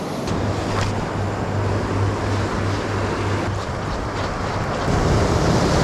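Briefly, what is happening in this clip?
Ocean surf washing against a rock ledge, with wind noise on the microphone.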